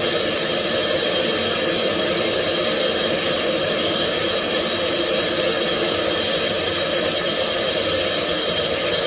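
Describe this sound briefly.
Mazak Variaxis i-700 five-axis machining centre's spindle running at high speed as the tool cuts inside a bore.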